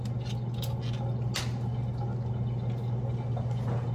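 A steady low hum with a few light clicks, the sharpest about one and a half seconds in. The kitchen tap is off.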